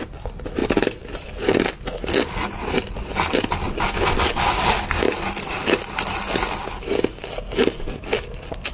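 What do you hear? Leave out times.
Crushed ice being bitten and chewed, a dense, continuous crackle of many small sharp crunches.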